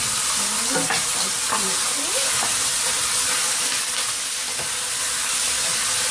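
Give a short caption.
Pork pieces sizzling as they fry in oil in a large stainless-steel stockpot, stirred with a wooden spoon that knocks against the pot now and then.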